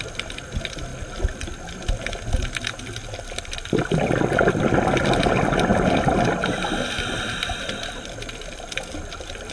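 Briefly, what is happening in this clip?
A scuba diver's regulator breathing heard underwater.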